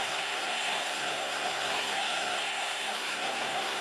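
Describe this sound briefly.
Two hydraulic rock drills on a twin-boom drill rig drilling 1.8 m blast holes into a rock face, making a steady, dense drilling noise.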